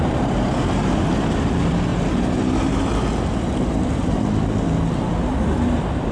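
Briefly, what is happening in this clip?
Ambulance van driving past, its engine hum and tyre noise over steady traffic noise.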